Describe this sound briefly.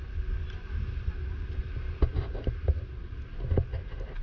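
Outdoor ambience.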